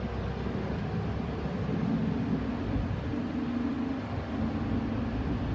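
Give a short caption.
Interior of a Solaris Urbino 15 city bus pulling away and driving on.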